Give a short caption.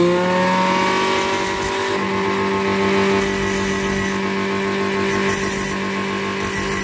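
Brushed motor of a Brawn blender base turned into a knife grinder: it spins up quickly to a steady high whine.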